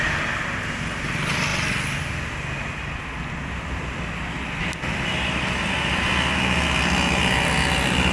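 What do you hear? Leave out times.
Street traffic on a busy city road: cars and motor scooters passing.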